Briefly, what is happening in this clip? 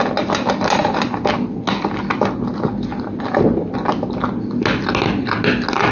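Miniature poodle crunching dry prescription kibble, in bursts of chewing broken by short pauses.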